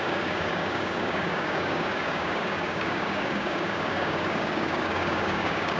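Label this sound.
background noise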